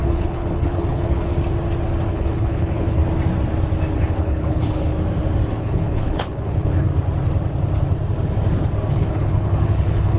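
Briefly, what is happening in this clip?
Riding inside a bus under way: steady engine drone and road rumble, with a few small rattles and clicks from the cabin.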